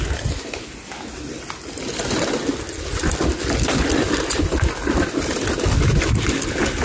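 Footsteps on a dirt and stone path, with irregular crunches and scuffs and the rustle of a handheld phone.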